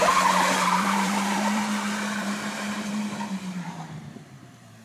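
Small hatchback's engine revved high and held while its tyres spin and skid on wet tarmac. The tyre noise is loudest about a second in; after about three and a half seconds the revs drop and the skid fades away.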